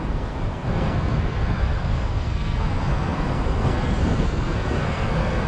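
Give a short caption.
City road traffic heard from a moving bicycle: a steady rush of traffic with a heavy low rumble, and vehicles now and then swelling louder as they pass.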